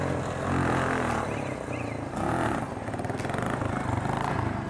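Motorcycle engine revving as the rider pulls a wheelie, the revs rising and falling. Voices of onlookers are heard faintly at times.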